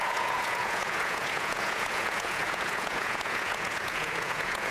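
Audience applauding steadily, dense continuous clapping, with a thin high tone over it in the first second.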